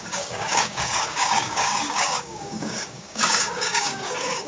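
A metal ladle stirring and scraping thick curry spice paste around the bottom and sides of a metal cooking pot, in repeated rasping strokes with a short pause about three seconds in. The spices are being fried in oil until the oil separates.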